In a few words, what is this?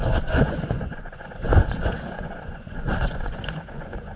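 paddle strokes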